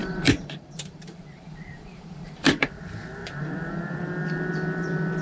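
A camper van's fridge ventilation fan is switched off with a click, leaving near quiet for about two seconds. It is then switched back on with a double click and spins up with a short rising whine into a faint, steady hum.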